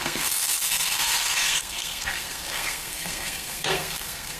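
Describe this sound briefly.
Fresh spinach sizzling as it wilts in hot butter in a stainless steel pan, with a wooden spoon stirring and now and then knocking against the pan.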